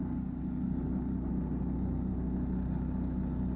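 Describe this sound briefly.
Husky motorized tow (tracked 'motor-dog') engine running steadily while pulling a sled with two riders over snow, an even hum with no change in pitch.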